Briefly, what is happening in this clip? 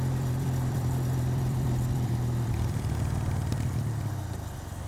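Kawasaki W800's air-cooled parallel-twin engine through its stock exhaust, heard while riding. It cruises steadily.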